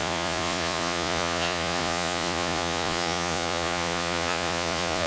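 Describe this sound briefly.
Kitamura Mycenter horizontal CNC machining center milling with flood coolant: a steady hiss of coolant spray and cutting.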